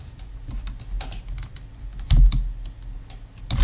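Scattered light clicks of a computer mouse and keyboard, with two louder clicks carrying a dull thump about halfway through and near the end.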